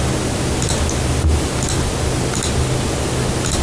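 A few faint, scattered clicks from a computer mouse and keyboard over a low room hum, one a little louder about one and a half seconds in.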